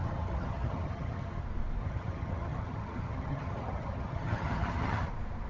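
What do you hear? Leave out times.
High Speed Train (InterCity 125) running along the line: a steady, loud rumble of wheels on track and running gear.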